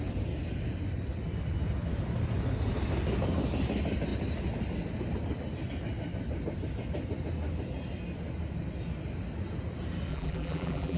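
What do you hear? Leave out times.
Double-stack intermodal freight train's well cars rolling past, a steady loud rumble of steel wheels on the rails.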